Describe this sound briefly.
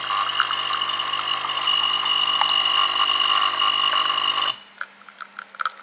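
Scott Slimissimo bean-to-cup coffee machine running noisily as it brews an espresso shot.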